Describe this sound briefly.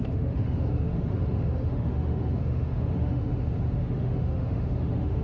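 Pickup truck driving on the road, heard from inside the cab: a steady low drone of engine and road noise.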